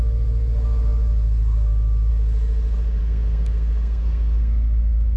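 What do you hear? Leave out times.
The 2.0 L turbocharged flat-four engine of a 2020 Subaru WRX running at a steady fast idle just after starting, heard from inside the cabin as a low, even rumble.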